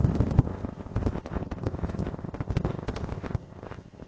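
Heavy wind buffeting on the microphone from riding along a street in an open vehicle, with a low rumble of the ride underneath and frequent sharp pops from gusts hitting the mic.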